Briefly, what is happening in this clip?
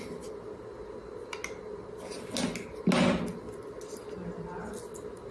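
A few short, sharp clicks from hands handling small craft pieces (paper flowers, clip, plastic packaging).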